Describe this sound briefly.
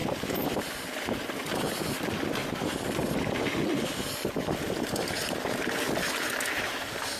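Mountain bike riding over rocky dirt singletrack: tyres crunching over gravel and stones, with frequent rattling knocks from the bike.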